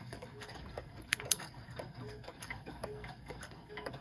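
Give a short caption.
Antique Japanese regulator wall clock's brass movement ticking quietly and evenly as the pendulum swings. A few sharper knocks sound now and then.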